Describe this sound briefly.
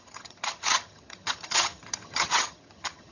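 Witeden Mixup 3x3 puzzle cube being scrambled by hand.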